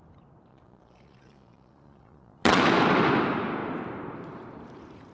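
A single shotgun shot goes off about two and a half seconds in, its echo dying away over the next two seconds or so.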